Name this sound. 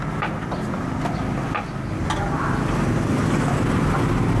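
vehicle engine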